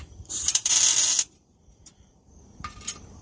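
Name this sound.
MIG welder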